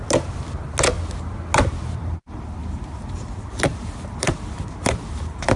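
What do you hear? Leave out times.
Slime being squeezed and stretched by hand.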